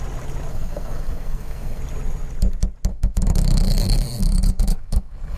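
Steady low rumble of a motorboat under way across open water, with wind and water noise. A little past halfway the sound cuts out abruptly several times in quick succession, then carries on.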